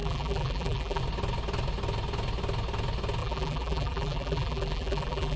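Jeep engine idling with a steady low rumble.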